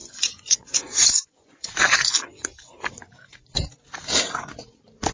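Irregular crunching and scuffing, with a few sharp clicks: footsteps on a dry, sandy riverbank path, with a bamboo-framed crab lift net being handled.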